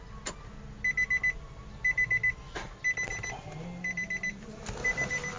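Car's cabin warning beeper sounding in quick bursts, about one burst of five fast high beeps every second, starting about a second in; a sharp click comes about half a second in.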